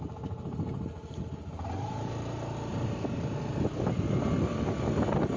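Honda Activa 6G scooter braking hard on both brakes from about 40 km/h, heard from the rider's seat as a low engine and road rumble. A faint steady whine comes in about one and a half seconds in as the scooter slows.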